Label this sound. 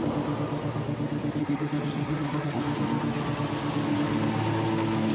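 vehicle engine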